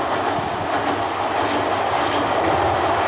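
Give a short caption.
Chikuho Electric Railway 2000 series articulated electric train running across a steel girder river bridge: a steady rumble of wheels on rails, with clacks as the wheels cross rail joints.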